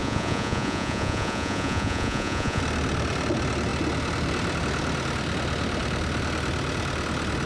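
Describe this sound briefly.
Thai longtail boat engine running steadily while the boat is underway, heard from aboard.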